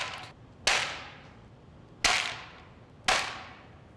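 Sheets of cooled lemon-drop hard candy, a sugar glass, dropped one after another onto a metal sheet pan: four sharp clatters with a ringing tail each, the candy shattering along its webbing into loose drops.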